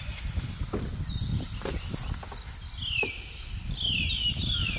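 Forest birds calling with short, downward-sliding whistled notes, a few early on and a cluster of them near the end, over a steady high-pitched insect drone and a low rumbling background, with a few faint knocks.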